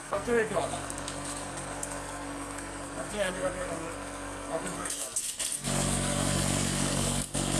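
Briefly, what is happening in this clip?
Electric cotton candy machine running, its motor-driven spinner head giving a steady hum and hiss as sugar floss is spun into the bowl.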